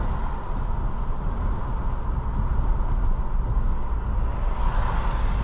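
Steady road noise of a car driving at speed: a low rumble of engine and tyres with a hiss of wind and road above it, growing slightly brighter near the end.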